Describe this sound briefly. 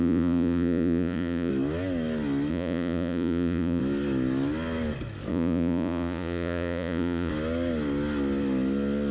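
Enduro dirt bike engine pulling up a grassy hill track.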